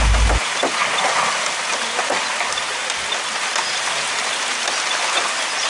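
Rain falling steadily: a faint, even hiss with scattered sharp ticks of single drops.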